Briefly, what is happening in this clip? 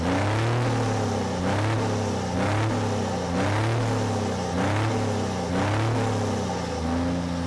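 Scania 124L 440's 12-litre straight-six diesel revved repeatedly while standing, heard close to its exhaust outlet.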